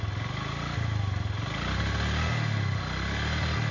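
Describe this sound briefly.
Honda Eterno scooter's four-stroke engine running after a short silence.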